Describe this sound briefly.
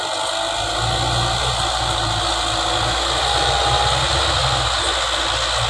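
Kubota M6040 tractor's four-cylinder diesel engine running steadily under load as its rear-mounted rotary tiller churns the soil, with a faint wavering whine over the engine note.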